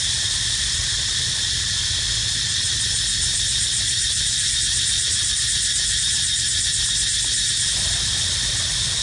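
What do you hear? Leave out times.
Cicadas singing in a loud, steady, high-pitched chorus with a fast pulsing texture.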